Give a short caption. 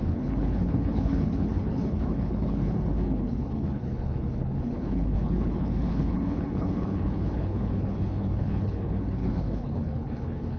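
Engine and road noise heard inside the cabin of a moving city route bus, the engine note rising and falling several times as the bus speeds up and slows.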